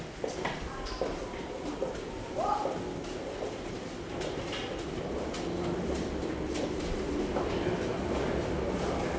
osloer str. - zwischenetage U8/U9
17.03.2009 18:45 u-bahnstation osloer str., linie u8 und u9, treppenbereich zwischen den bahnsteigen / subway station osloer str., platform between the lines u8 and u9